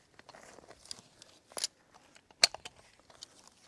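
Large ratchet tie-down strap being handled and threaded: faint rustling of the webbing with a few sharp clicks of its metal hardware, the loudest about two and a half seconds in.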